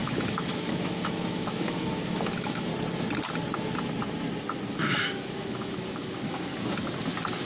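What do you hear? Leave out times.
2010 Jeep Wrangler Unlimited Sahara's 3.8-litre V6 running steadily at low trail speed, heard from inside the cabin. A few sharp knocks and rattles come from the Jeep jolting over the rough dirt track.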